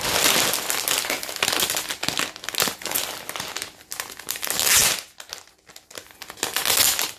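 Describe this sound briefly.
Clear plastic saree packets crinkling as they are handled and shifted, in irregular rustling bursts with short pauses.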